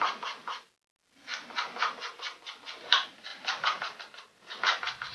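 An open scissor blade scraping across the sole of a new pointe shoe in quick, faint strokes, about five a second, with a short pause about half a second in. The sole is being roughened to give it tread against slipping.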